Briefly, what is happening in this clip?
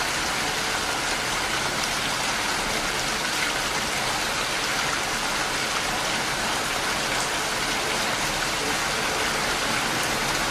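Steady rain falling: an even hiss of raindrops.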